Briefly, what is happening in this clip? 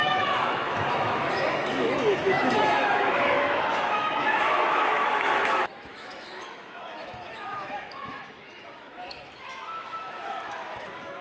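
Game sound in a basketball gym: a basketball bouncing on the hardwood floor, with short clicks of play, crowd noise and voices echoing in the hall.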